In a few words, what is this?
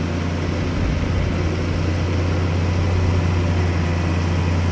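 diesel engine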